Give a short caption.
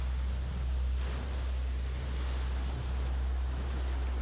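Boat under way: a steady low engine drone, with water rushing past the hull and wind on the microphone.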